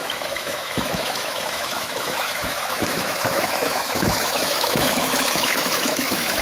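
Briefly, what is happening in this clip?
Shallow stream trickling over stones and a small ledge, a faint steady rush of water, with a few soft knocks along the way.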